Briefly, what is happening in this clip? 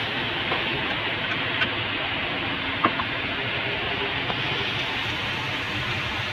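Steady mechanical running noise, like an engine running nearby.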